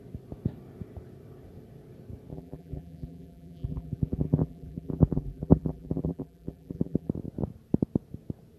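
Irregular series of dull, muffled thuds and knocks, sparse at first and coming thick and fast from about three and a half seconds in, over a faint steady low hum.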